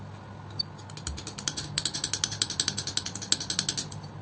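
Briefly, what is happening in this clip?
Metal palette knife working thick wet acrylic paint, making fast sticky clicking and scraping as it mixes and spreads.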